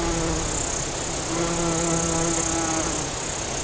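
A bee buzzing in two spells, breaking off for about a second between them, over a steady high hiss.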